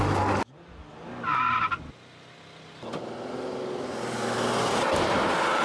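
Car sounds cut together: a short high tyre squeal about one and a half seconds in, then a car's engine and tyre noise building up, a sharp knock about five seconds in, and the car running loud after it.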